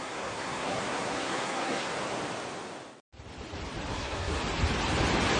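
Small sea waves washing onto a sandy beach, a soft hiss that swells and then fades. It drops out for a moment about three seconds in, then returns louder, with a low rumble under the surf.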